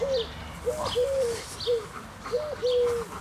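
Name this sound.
dog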